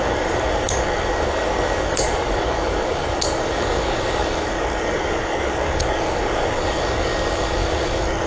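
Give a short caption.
Steel nail clipper snipping through long nail extensions: six sharp clicks at uneven intervals, over the steady whir of a nail dust collector.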